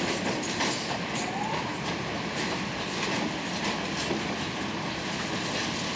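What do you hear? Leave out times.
An old electric railcar running along the track: steady rolling rumble with wheels clicking over the rail joints, and a faint brief wheel squeal or two.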